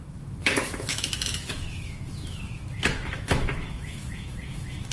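Wrench working a bolt on the underside of a dirt bike's engine: sharp metal clinks about two-thirds of a second in and again about three seconds in, with a run of quick rasping strokes between and after them.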